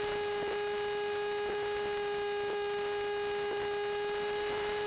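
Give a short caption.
Electric motor and propeller of a Hype DG1001M RC motor glider running at steady throttle: a loud, even whine that holds one pitch.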